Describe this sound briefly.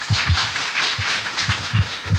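Audience applauding with scattered hand claps.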